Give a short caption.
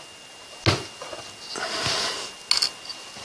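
Small metal and plastic parts of an RC car differential clicking and clinking as they are handled with a small screwdriver.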